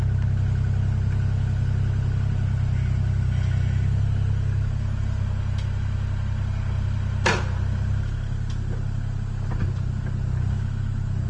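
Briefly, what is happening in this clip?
Kubota KX040-4 mini-excavator's diesel engine running steadily under working load while it digs a trench.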